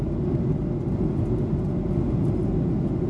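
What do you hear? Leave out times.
Steady cabin noise inside a Boeing 737-800 in flight, heard from a window seat by the wing: a constant low rumble of airflow and the CFM56-7B engines.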